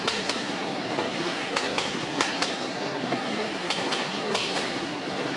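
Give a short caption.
Long Island Rail Road M-3 electric multiple-unit train running through an elevated station without stopping.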